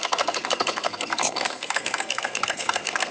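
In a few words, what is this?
hit-and-miss engine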